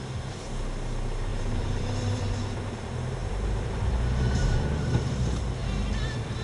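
Car engine heard from inside the cabin, pulling away from a standstill: the hum grows louder a little under a second in as the revs climb to about 1,900 rpm, then settles as the car rolls slowly on.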